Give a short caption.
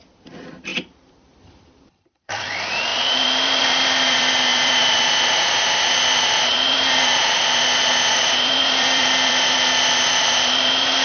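Homemade drill press running with a Forstner bit boring into a small hardwood block: a steady motor whine that dips briefly a few times as the bit bites.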